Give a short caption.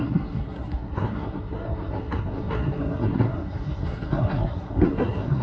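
JR East E233 series 7000 electric train running at speed, wheels on the rails with irregular clicking from rail joints.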